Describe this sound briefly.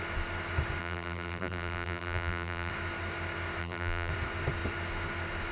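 Steady fan-like machine hum with a few steady tones in it. A few scattered clicks come through.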